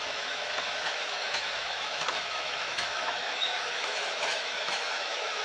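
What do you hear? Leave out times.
A steady rushing noise with a few faint clicks.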